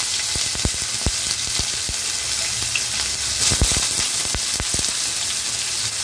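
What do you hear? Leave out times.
Chopped onions frying in hot oil in a nonstick pan.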